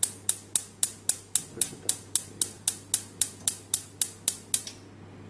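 Gas hob's spark igniter clicking rapidly, about four clicks a second, as the burner knob is held in to light the gas. The clicking stops near the end.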